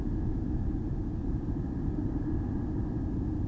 Severn Beach Mud 05
Recording of mud near the Severn Suspension Bridge during a windy night.